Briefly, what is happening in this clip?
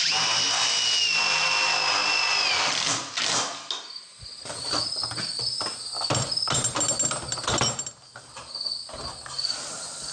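Cordless impact driver running in bursts as it drives self-tapping screws into the steel garage door panel.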